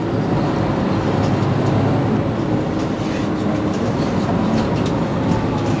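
Mercedes-Benz Citaro C2 city bus running steadily while stationary at a stop, a continuous low engine hum.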